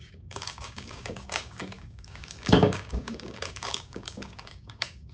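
Small clear plastic packaging bag crinkling as it is handled and opened, in irregular rustles, loudest about two and a half seconds in.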